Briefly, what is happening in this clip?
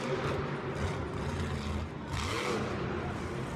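Monster truck's supercharged V8 engine revving hard and repeatedly, its pitch climbing and falling again and again as it throttles up for jumps and backs off.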